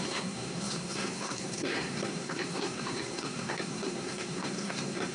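A person chewing food with his mouth closed, close to the microphone: a string of small, irregular clicks and smacks.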